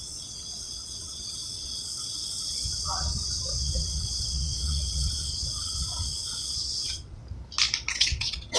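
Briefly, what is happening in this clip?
Aerosol spray-paint can hissing in long sprays, over steady chirring of insects.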